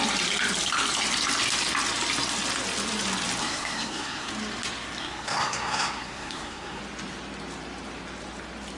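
Ready-made french fries dropped into hot oil in a kadai, sizzling and bubbling hard at first, the hiss dying down gradually as the frying settles. A sharp click and a brief clatter about halfway through.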